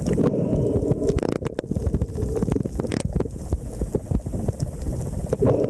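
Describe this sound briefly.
Muffled underwater noise picked up by a camera in a waterproof housing: a steady low rumble of moving water.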